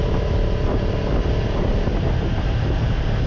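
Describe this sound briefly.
Kawasaki Ninja 250's parallel-twin engine running through a BEET Japan NASSERT Evolution Type II titanium slip-on muffler.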